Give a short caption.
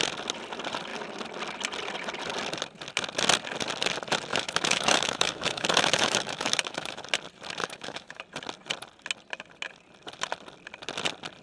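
Specialized Stumpjumper mountain bike riding over dirt trail and dry leaves, heard from its frame: the tyres roll and crunch, and the bike clatters and rattles with many short knocks over bumps.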